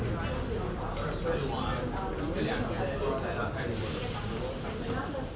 Haymarket NSW, Australia - Chinese dumpling restaurant
Sitting down to a lunch of some dumplings. Recorded with Olympus LS-12
13 May 2015, ~15:00